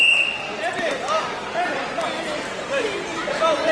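A short referee's whistle blast about a quarter second in, then spectators and coaches calling out across a large echoing gym as the wrestlers scramble.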